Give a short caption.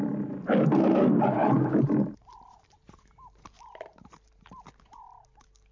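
Lions tearing and chewing at a Cape buffalo carcass, with scattered wet clicks and crunches.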